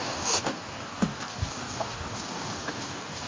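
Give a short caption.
Outdoor garden ambience.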